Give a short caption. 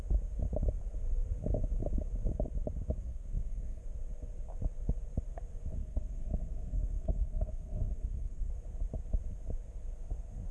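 Underwater audio from a camera submerged in a weedy pond: a steady low rumble with many scattered clicks and ticks and a faint high hiss.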